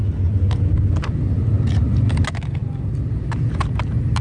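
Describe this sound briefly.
Hard plastic clicks and knocks as a pink toy airliner is handled and its detachable wing fitted back on, over a steady low rumble.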